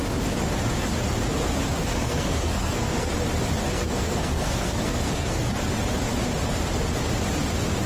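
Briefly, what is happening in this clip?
Steady rush of churned wake water along the hull of a moving passenger ferry, with the low, even hum of the ship's engine underneath.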